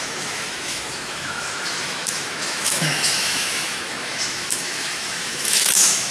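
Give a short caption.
Masking tape being pulled off the roll in short ripping pulls.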